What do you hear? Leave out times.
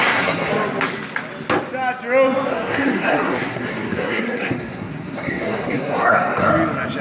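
Basketball bouncing on a hardwood gym floor amid overlapping voices and shouts, echoing in a large hall.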